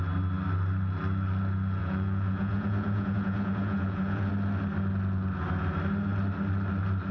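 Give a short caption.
Multicopter's electric motors and propellers humming steadily.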